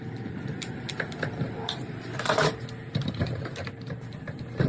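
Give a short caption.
Wood strips and orange one-handed bar clamps handled during a glue-up: scattered knocks of wood set down on the bench and clicks of the clamps being squeezed tight, over a steady background hum.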